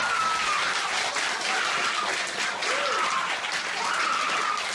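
Theatre audience applauding loudly through a curtain call, with several drawn-out cheers from the crowd over the clapping.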